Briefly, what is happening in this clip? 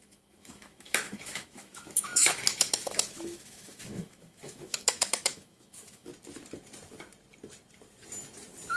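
A litter of Cirneco dell'Etna puppies at play.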